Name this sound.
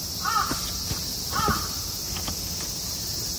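crow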